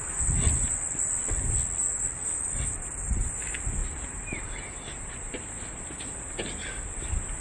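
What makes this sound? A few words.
footsteps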